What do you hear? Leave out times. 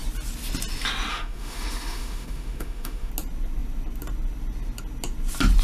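Small metallic ticks and scratches of a steel wicking needle working cotton into the holes of an OBS Engine RTA's metal deck.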